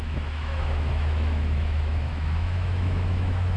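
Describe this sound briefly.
Engine of a small passenger boat running under way, a steady low drone heard from inside the cabin.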